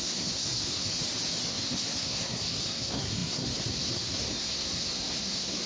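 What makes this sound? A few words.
car wash spray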